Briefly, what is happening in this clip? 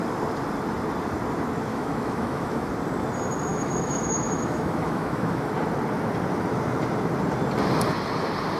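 Škoda 30T ForCity Plus low-floor tram running past on its rails.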